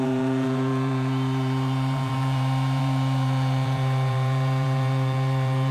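Ice hockey arena goal horn sounding one long, steady, low note, signalling a home-team goal.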